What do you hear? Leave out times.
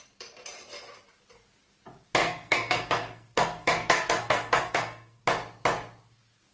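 A soft-faced hammer with a yellow plastic face tapping a round metal workpiece clamped in a milling-machine vise, seating it down in the vise. The taps come in groups: a few sharp strokes, some lighter taps, a quick run of about a dozen.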